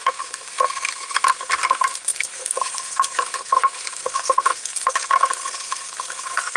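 Wide rubber ring being stretched and worked by hand off the fabric-covered body of a SVEN PS-340 Bluetooth speaker: a run of irregular scratchy rustles and small clicks of rubber and fingers rubbing on the acoustic fabric.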